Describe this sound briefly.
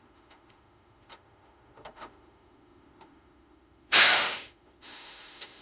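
Light scattered clicks of hands and tools working in a truck's engine bay.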